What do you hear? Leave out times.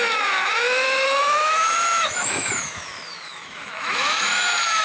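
Corded electric drill boring holes in a metal plate. The motor's whine sags in pitch each time the bit bites into the metal and climbs back as the load eases, several times over.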